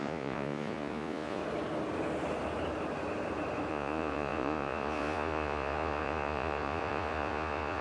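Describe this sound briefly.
KD55 103 diesel locomotive running under load as it pulls a freight train of tank wagons away, the wagons' wheels rolling over the rails.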